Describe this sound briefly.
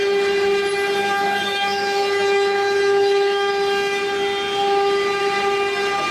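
A multi-spindle CNC router, its twelve spindles running together at speed while engraving cylinders: a steady machine whine holding one pitch, with a faint hiss of cutting beneath it.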